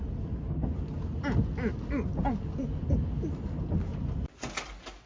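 A woman giggling in a quick run of short, falling hoots over a steady low rumble inside the truck cab. About four and a half seconds in, the rumble cuts off abruptly and it goes much quieter.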